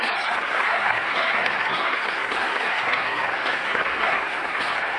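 Studio audience applauding steadily as a guest comes on stage.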